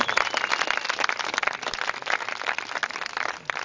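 Audience applause with dense clapping that thins out and fades away toward the end.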